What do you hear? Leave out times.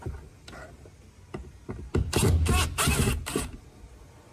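DeWalt 20V MAX XR brushless cordless drill run in short trigger bursts, backing out Phillips screws from a door panel's handle recess.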